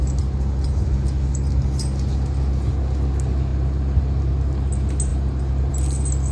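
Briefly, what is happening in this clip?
Steady low background hum with faint, scattered clicks and rustles from month-old puppies nursing and wrestling on a mat.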